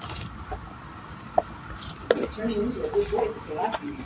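A person's voice, quiet and indistinct, in the second half, with a single faint click about one and a half seconds in.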